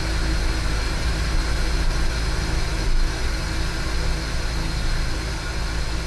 Yesler Way, Seattle, WA, USA - Old Department Store (Underground Tour 1)
Ruins of Dept. Store (south-east corner of space). Sound from water within a five-inch pipe and pump, leading upward into existing business, becomes apparent as tour group leaves. "Bill Speidel's Underground Tour" with tour guide Patti A. Stereo mic (Audio-Technica, AT-822), recorded via Sony MD (MZ-NF810).